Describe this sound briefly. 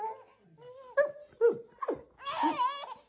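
A baby giggling while a dog tickles him.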